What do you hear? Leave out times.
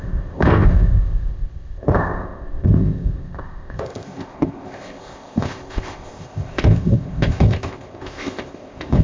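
Snow boot stomping again and again on a pocket knife lying on a snow-covered wooden deck.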